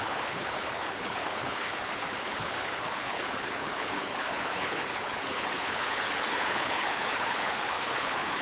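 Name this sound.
water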